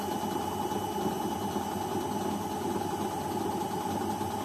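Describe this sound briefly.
Beko front-loading washing machine running, its motor and drum making a steady hum with a faint held whine.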